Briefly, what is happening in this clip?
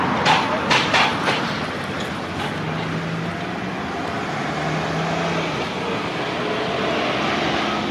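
Steady traffic noise that swells as a vehicle goes by.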